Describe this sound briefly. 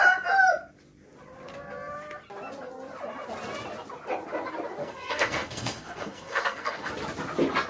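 A large flock of chickens clucking and calling.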